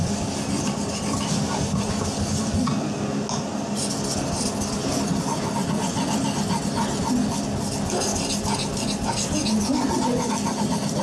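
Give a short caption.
Steel knife blade being stroked back and forth on a wet Chosera 400 waterstone: a continuous scraping rub of steel on stone, with a few sharp clicks. The edge is being honed at a slightly raised angle to form a micro bevel.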